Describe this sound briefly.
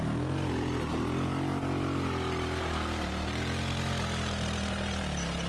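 Off-road go-kart's engine revving up and falling back again and again as it is driven.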